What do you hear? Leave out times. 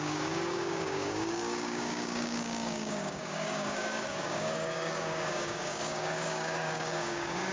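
Engines of radio-controlled 3D aerobatic model airplanes running at varying throttle, their propeller whine rising and falling in pitch over and over as the planes manoeuvre and hang on their propellers. At times several engine tones overlap.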